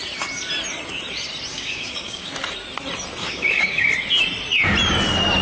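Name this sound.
birds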